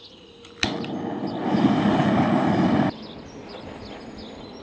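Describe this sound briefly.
Outdoor ambience with small birds chirping repeatedly over a steady background noise.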